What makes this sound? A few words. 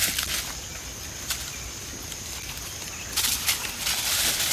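leaf rustling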